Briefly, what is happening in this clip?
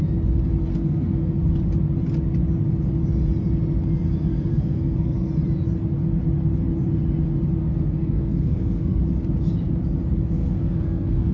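Inside the cabin of an easyJet Airbus A320-family airliner taxiing after landing: a steady low rumble from the jet engines at taxi idle, with a constant hum.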